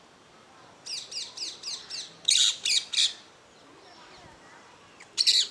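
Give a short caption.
Rose-ringed parakeet calling.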